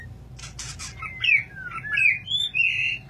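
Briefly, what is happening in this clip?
White-rumped shama (murai batu) singing: loud, varied whistled phrases that glide up and down, broken by short pauses.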